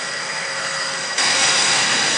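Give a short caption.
Steady whine and rush of jet and machinery noise on an aircraft carrier's flight deck, with several constant high whining tones.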